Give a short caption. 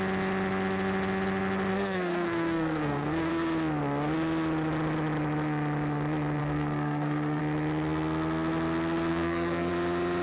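Onboard engine sound of a Suzuki GSX-R 250 sport bike at speed on a race track.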